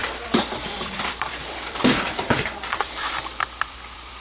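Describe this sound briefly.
A series of light clicks and knocks from the plastic toilet seat being handled on its snap-in hinges.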